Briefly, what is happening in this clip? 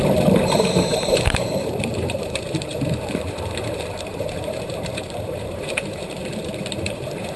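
Scuba diver breathing through a regulator underwater.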